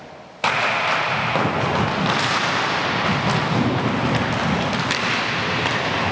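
Inline hockey play in an echoing sports hall: inline skate wheels rolling on the hardwood floor and scattered sharp clacks of sticks and puck. The sound cuts in suddenly about half a second in.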